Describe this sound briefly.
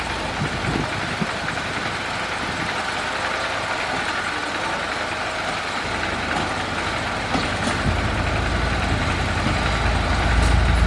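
Dump truck engine running steadily.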